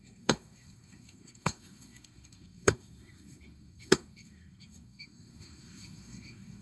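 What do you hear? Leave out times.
Iron bar ramming stones and soil into a post hole around a wooden fence post.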